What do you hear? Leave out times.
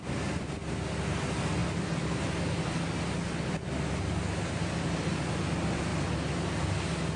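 Motorboats running at speed through choppy sea: rushing water and spray with wind buffeting the microphone, over a steady low engine drone.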